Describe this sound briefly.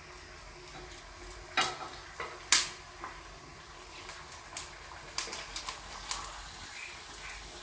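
Beef pieces frying in a metal karahi, stirred with a metal spatula: a low sizzle under scrapes and sharp clinks of the spatula against the pan.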